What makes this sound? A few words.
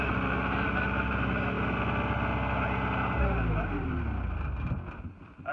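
skid steer loader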